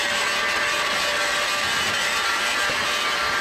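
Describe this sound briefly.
Electric heat gun running at a steady blow, a rush of air with a faint steady fan hum in it, aimed at plastic food wrap to melt it.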